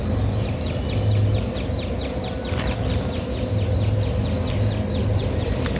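A small animal chirping steadily: a rapid run of short, high, falling chirps, about four a second, over a faint low rumble.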